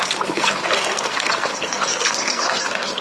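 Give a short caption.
River water running over a riffle, a steady rush with small splashes and lapping.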